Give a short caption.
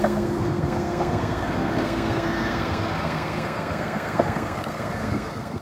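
Diesel engine of a double-decker bus driving off across a gravel yard, running steadily, with wind on the microphone.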